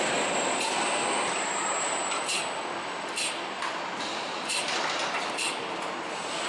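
Truck assembly line noise: a steady mechanical din with short hisses recurring about once a second.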